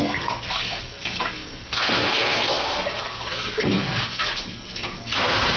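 Bath water sloshing and splashing as it is scooped by hand over chow chow puppies in a bathtub, with two louder gushes, about two seconds in and again near the end.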